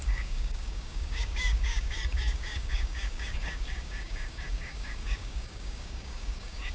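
A hen mallard quacking in a quick run of about five calls a second that grows fainter over some four seconds. A second run starts near the end. Low wind rumble on the microphone underneath.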